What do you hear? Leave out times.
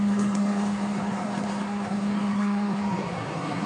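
Engine of construction machinery running steadily, a constant low hum, with a few faint clicks and scrapes of debris.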